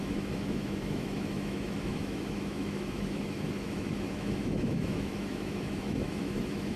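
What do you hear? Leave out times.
A small boat's engine running steadily with a low drone.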